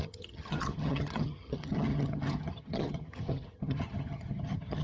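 Handling noise on a phone held close: a quick, uneven run of knocks and rubbing as the microphone bumps and brushes against clothing and a plush toy.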